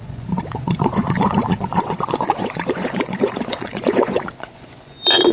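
Compost tea being aerated by blowing through a drinking straw: uneven bubbling in the liquid for about four seconds. A short, sharp knock or clink comes near the end.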